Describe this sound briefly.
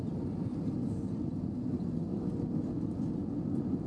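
Airbus A320 cabin noise at a window seat over the wing during landing: a steady rumble of engines and airflow with a steady engine whine.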